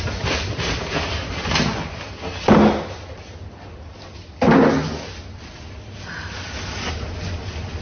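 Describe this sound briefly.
Styrofoam packing blocks being pulled off a plastic-wrapped heat press.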